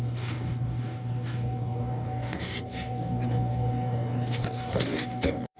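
Steady low hum of running walk-in cooler refrigeration machinery, with a faint steady whine above it. A few light clicks and knocks of parts being handled come through, most of them near the end, just before a brief dropout.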